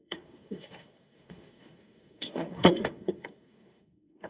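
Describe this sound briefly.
Metal clinks, knocks and short scrapes at irregular intervals as a steel clutch sleeve on the friction shaft is worked onto its shift fork inside a lathe headstock.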